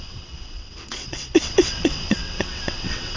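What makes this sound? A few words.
insects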